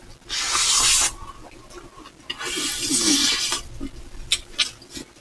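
A person breathing out hard through the mouth while eating a mini hamburger: two long breathy exhalations, the second with a brief hum of the voice, followed by a few faint clicks of chewing.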